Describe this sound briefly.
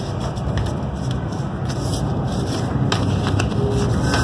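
Lined notebook paper being folded and creased by hand on a tabletop: soft rustling with a few short crinkles and taps, over a steady background hiss.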